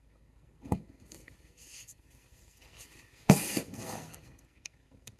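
Handling noise from a wooden-stocked rifle on a cardboard box: a soft knock about a second in, then a louder knock with a short rustle a little past halfway, and a few light ticks near the end.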